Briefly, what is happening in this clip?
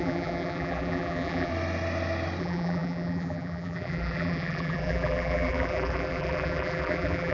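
Yanmar EF454T tractor's diesel engine running steadily while it pulls a rotary tiller.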